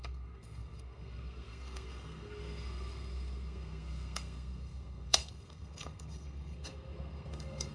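Hard plastic wet-wipe box being handled: scattered clicks and taps from its lid and body, the sharpest about five seconds in, over a steady low rumble.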